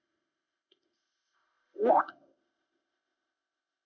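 A single short plop-like blip about two seconds in, its pitch rising steeply, lasting about a third of a second, in otherwise near silence.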